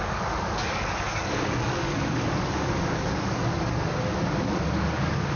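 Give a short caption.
Steady road traffic noise.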